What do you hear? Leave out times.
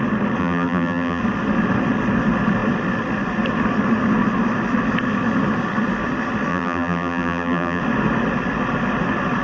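Steady wind and road-vibration noise on a bicycle handlebar-mounted dashcam's microphone while riding along a paved road.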